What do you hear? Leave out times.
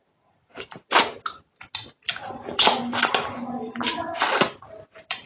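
Close-up hand-eating sounds: fingers squishing and mixing rice into fish head curry on a metal plate. It comes as irregular wet squelches and clicks, with a few sharp louder ones.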